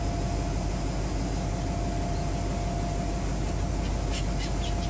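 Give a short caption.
Car ferry under way: steady rumble and rush from its engines and churning wake, with a steady high whine running through.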